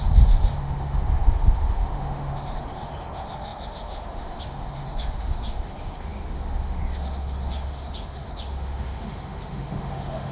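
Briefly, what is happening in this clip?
European goldfinches twittering.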